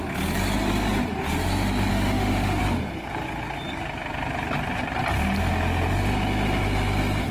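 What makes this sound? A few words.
backhoe loader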